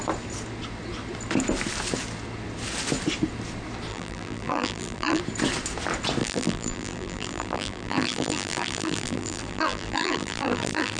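Excited shih tzu puppy giving short yips, whimpers and small growls in scattered bursts, mixed with sharp scuffling bumps as she scrambles and bounces against the playpen and its blankets. The bursts bunch up about halfway through and again over the last few seconds.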